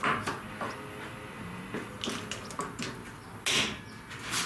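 A few scattered clicks and knocks of a metal hold-down clamp being adjusted and tightened onto a plywood jig on a table saw top, the loudest a sharp knock about three seconds in.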